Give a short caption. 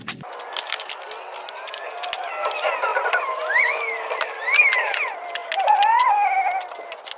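Scattered sharp clicks and clinks of hand tools being picked up and set down.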